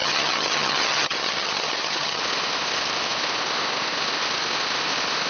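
Heavy rain falling, a steady dense hiss.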